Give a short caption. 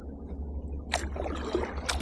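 Kayak paddle strokes: water splashing and dripping off the paddle in irregular bursts.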